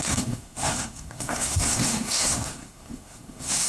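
Paper sewing-pattern envelopes being flicked through one after another in a storage box: irregular soft papery swishes and rustles.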